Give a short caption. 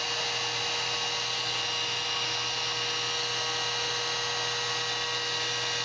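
Electric heat gun running steadily, its fan blowing with a constant whir and a few steady whining tones.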